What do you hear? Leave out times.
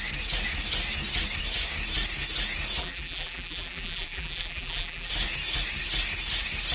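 Single-bevel steel knife stroked back and forth on a wet whetstone, a steady rhythmic scraping, as one section of the right-side bevel is ground to raise a burr on the opposite side.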